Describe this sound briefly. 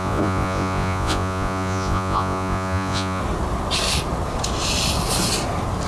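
A golf club striking the ball on a short shot from off the green.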